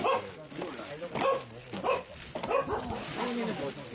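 Dogs barking: five or six short, separate barks spread over a few seconds.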